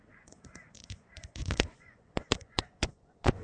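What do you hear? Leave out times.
Irregular sharp clicks and knocks, a dozen or more.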